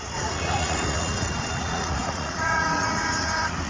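A vehicle horn sounds one steady blast of about a second, a little past halfway through, over continuous street noise and scattered voices.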